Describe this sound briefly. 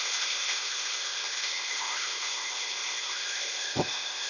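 Panasonic blender motor running steadily as it grinds shallots and candlenuts into a spice paste in a small grinding jar.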